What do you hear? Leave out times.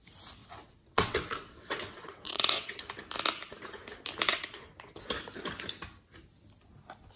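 Plastic lip gloss tubes being pulled out of a cardboard makeup box and handled.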